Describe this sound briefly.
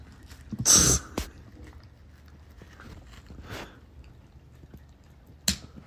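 Sharp clicks of nail clippers on a dog's claws.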